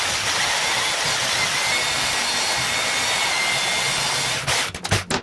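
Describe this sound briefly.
Steel shop work on a driveshaft held in a vise, in quick cuts. First a power saw cuts steadily through the steel shaft with a thin whine.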